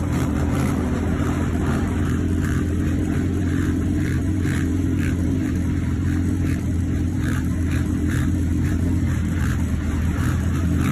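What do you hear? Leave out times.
Sport ATV engine running loud and steady under throttle, its pitch holding with only small rises and falls.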